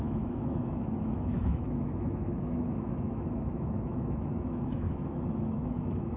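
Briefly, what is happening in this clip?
Steady running noise from inside a moving vehicle: a low rumble with a constant hum and a few faint clicks.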